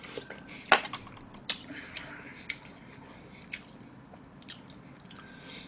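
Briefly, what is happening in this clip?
Close-up eating sounds: chewing of scorched-rice soup and green onion kimchi, with sharp clicks of chopsticks and spoon against bowls.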